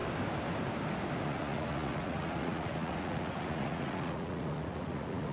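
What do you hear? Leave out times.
Rushing water of a mountain creek cascading over rocks.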